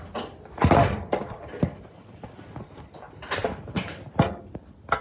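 Several knocks and thuds of things being handled and set down on a kitchen counter, the loudest about a second in and a quick cluster of three near the end.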